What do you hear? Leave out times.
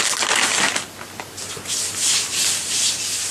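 Paper flour bag crinkling and rustling in bursts as it is handled and flour is shaken out onto a silicone baking mat.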